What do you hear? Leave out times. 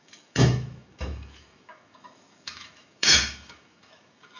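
Screwdriver prying at the cut seam of a steel refrigerator compressor housing, the lid clanking against the shell as it is worked loose: a series of sharp metallic knocks and clinks.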